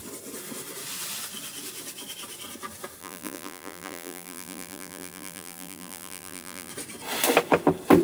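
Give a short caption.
Rustling, rubbing and scraping of things being handled at close range.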